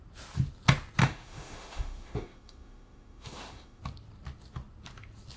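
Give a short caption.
A plastic yogurt cup with a foil lid being handled in disposable gloves.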